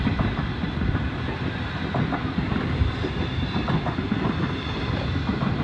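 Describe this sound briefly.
Train carriages rolling along the rails in a steady loud rumble, with wheels clicking over rail joints.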